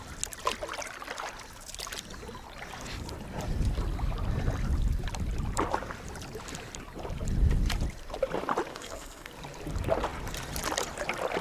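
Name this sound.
duck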